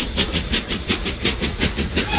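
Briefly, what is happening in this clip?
Caprotti-valve-gear BR Standard Class 5 steam locomotive working hard, with a loud, crisp exhaust bark.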